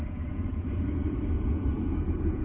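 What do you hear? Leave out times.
Steady, deep rumbling noise from an ambient sleep-noise track, low and dark rather than a bright hiss, with faint steady tones held above it.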